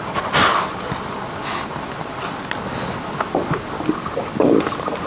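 Newborn Boston terrier puppies snuffling and shuffling in their bedding, with a few small clicks.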